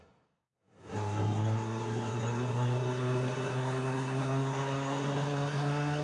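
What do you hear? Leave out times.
Dodge Ram diesel pulling truck's engine under full load dragging a weight-transfer sled over a dirt track.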